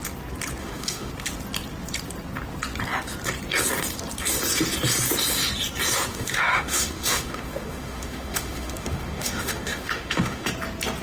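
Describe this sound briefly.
Close-miked mouth sounds of eating braised pig's trotters: biting and gnawing the tender meat and skin off the bone and chewing, with many small irregular wet clicks.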